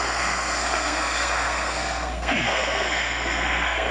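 A woman's deep breathing, heard loud and close: one long breath in, then a long breath out starting about halfway through.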